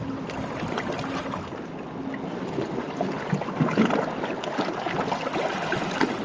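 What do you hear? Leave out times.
Running water trickling and splashing steadily.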